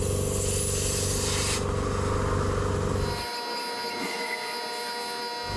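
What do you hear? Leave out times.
Air hissing at a motorcycle tyre valve in two bursts as the air machine's chuck is pressed on, letting air escape before a reading comes.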